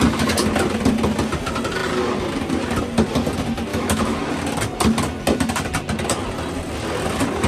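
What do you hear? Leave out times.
Beyblade X spinning tops whirring as they race around a plastic stadium floor, with sharp clacks each time they collide. It starts suddenly with the pull of a string launcher.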